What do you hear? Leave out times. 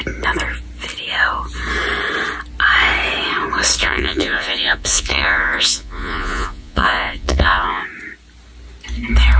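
A woman whispering, with scattered sharp clicks between the phrases.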